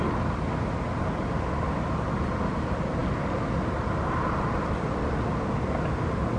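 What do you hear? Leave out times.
Steady outdoor background rumble with a faint hum, from distant city traffic and construction-site activity.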